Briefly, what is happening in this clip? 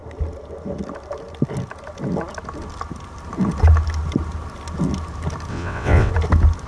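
Underwater sound heard through a camera housing.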